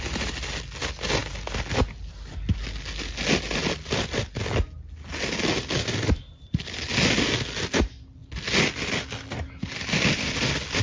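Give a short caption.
Dry kitchen foam sponges torn apart by hand: irregular sharp tearing rips as the foam splits into slabs and small chunks.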